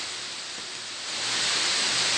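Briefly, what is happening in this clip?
Rain falling steadily on bare ground and shallow puddles: an even hiss.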